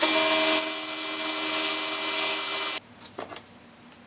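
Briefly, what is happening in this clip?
Small wood lathe turning a mahogany axe handle: the motor runs with a steady hum while a turning tool cuts the spinning wood with a loud scraping hiss.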